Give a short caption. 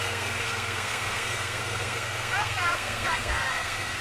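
Short Skyvan's twin turboprop engines and propellers running steadily.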